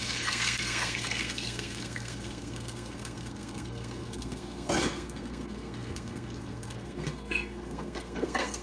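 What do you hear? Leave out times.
Orange chicken sauce sizzling as it hits a hot wok.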